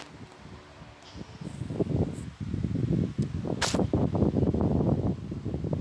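Loud, low rustling and rubbing right against the phone's microphone, building up about two seconds in and lasting a few seconds, with a sharp click near the four-second mark.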